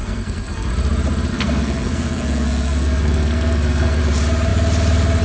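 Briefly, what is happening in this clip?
Polaris side-by-side utility vehicle's engine running at low speed while it tows a mobile chicken coop on a hitched pole.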